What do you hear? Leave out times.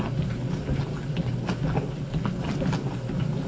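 Old washing machine running: a steady low rumble with irregular clicks and knocks over it.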